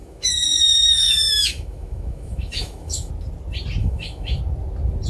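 Wild songbirds calling: one bird gives a loud, shrill call lasting just over a second and falling slightly in pitch, then short high chirps from small birds follow one after another.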